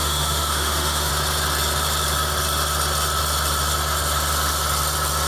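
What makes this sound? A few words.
skid steer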